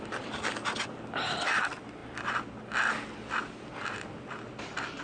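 Fingernails scratching itchy skin: a series of short, soft rasps about twice a second, after a single click near the start.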